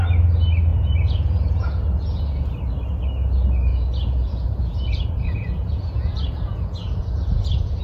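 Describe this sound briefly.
Small birds chirping in a tree: many quick, short chirps overlapping, busiest through the first two-thirds and thinning out later. Under them runs a steady low rumble of suburban background noise.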